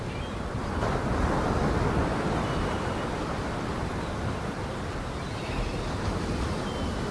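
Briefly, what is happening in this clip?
Lake Michigan waves washing in over the shore, with wind.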